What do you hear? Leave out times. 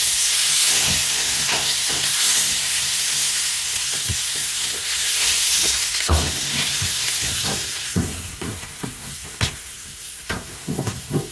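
Ribeye steaks sizzling on a hot grill grate: a steady hiss broken by scattered clicks and knocks of a metal tool on the grate.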